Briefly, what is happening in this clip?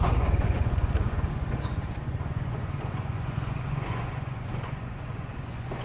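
Motor vehicle engine passing by.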